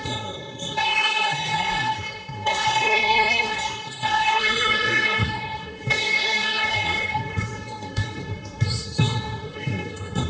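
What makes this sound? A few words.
horn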